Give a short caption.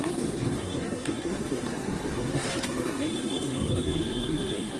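Street background of steady traffic and crowd noise.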